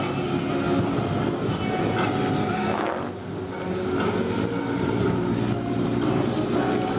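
ATV engines running steadily under load while wading through deep muddy water, with water churning and splashing around the machines. A brief dip in the engine sound about three seconds in.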